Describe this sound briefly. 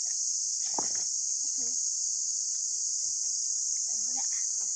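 Steady high-pitched drone of an insect chorus.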